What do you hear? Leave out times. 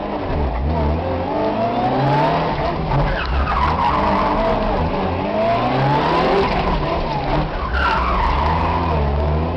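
A Mitsubishi Lancer Evolution's turbocharged 2.0-litre four-cylinder engine, heard from inside the cabin, revving up and down several times as the car spins donuts.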